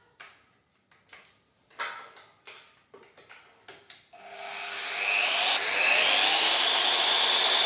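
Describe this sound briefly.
Several separate knocks and clicks.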